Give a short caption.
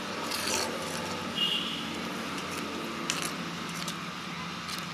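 Small spoon scraping and clicking against the inside of an unglazed clay pot as whole small fish are mixed into thick masala paste, with a few short, sharp clicks among the scraping.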